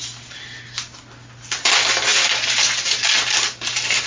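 Newspaper wrapping handled and crumpled by hand as it is pulled off a parcel: a few quiet rustles, then loud continuous crinkling and crackling of the paper from about two seconds in.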